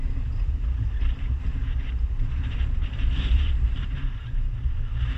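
Vehicle driving up an unpaved gravel road, recorded from a camera mounted on it: a steady low rumble of engine and tyres, with uneven patches of higher crunching hiss that come and go.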